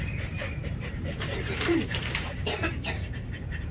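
A dog panting, with a short falling whine about two seconds in.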